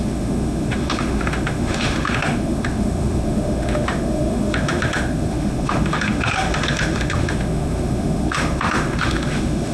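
Computer keyboard being typed on in short bursts of a few keystrokes with pauses between, the loudest bursts near the end, over a steady low background hum.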